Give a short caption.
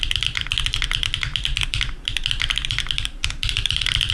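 Fast typing on a custom mechanical keyboard, an aluminum Ciel65 case with an aluminum plate, stock Akko Cream Yellow Pro switches and GMK keycaps, giving a clacky sound.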